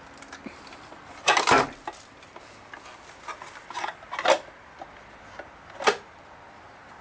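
Hard plastic clatter and clicks from an X-ACTO School Pro electric pencil sharpener being turned over in the hands while its clear plastic shavings receptacle is slid out and pushed back in. A loud burst of knocks comes about one and a half seconds in, a looser run of clicks in the middle, and one last sharp click near the end.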